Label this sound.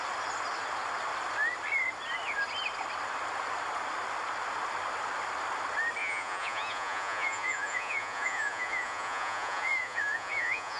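bird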